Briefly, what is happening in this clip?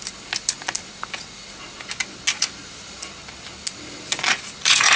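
Plastic LEGO bricks and plates clicking as they are handled and pressed together: faint, irregular clicks.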